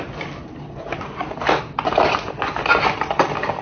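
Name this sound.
packaging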